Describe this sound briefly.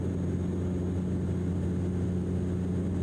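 Cabin noise of a DHC8-Q400 turboprop in its climb after takeoff, heard from beside the engine: the steady low drone of its six-bladed propellers, with a thin high whine above it.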